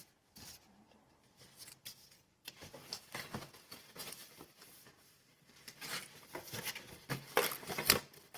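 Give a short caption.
Hands opening a taped cardboard shipping box.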